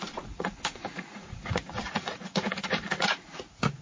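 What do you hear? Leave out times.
Hand screwdriver turning out a screw on a truck's lower dash vent duct: irregular small clicks and scrapes of the tool on the screw and plastic trim, with a faint steady hum underneath.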